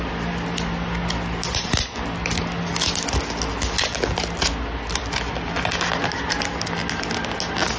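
Thin clear plastic sleeve crinkling and crackling as a photocard is worked out of it, a run of sharp clicks and rustles, loudest about one and a half seconds in.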